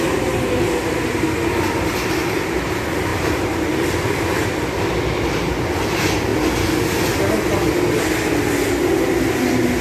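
Vienna U-Bahn U4 train pulling into the platform and passing close by, its wheels rumbling steadily on the rails. A drive whine drifts slowly down in pitch as the train slows.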